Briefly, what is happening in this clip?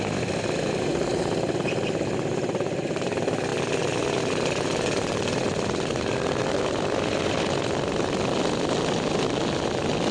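Small single-cylinder four-stroke minibike engine running steadily under way, its pitch drifting a little down and back up as the throttle changes, with wind noise over the microphone.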